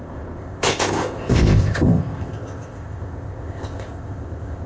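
A light knock about half a second in, then two heavy, dull thumps about half a second apart, as a kitten leaps and lands during play with a wand toy.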